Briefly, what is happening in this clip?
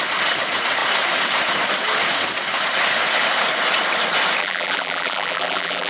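Ronaldson Tippett one-bag travelling chaff cutter running under belt drive, a loud, steady, dense mechanical clatter.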